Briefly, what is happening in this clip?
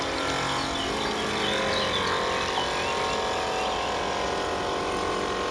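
Radio-controlled model landing craft running on the water under its motor, a steady mechanical hum of several tones with propeller and water noise.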